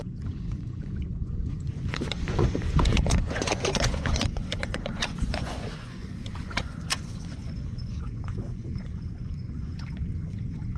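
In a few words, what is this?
tackle box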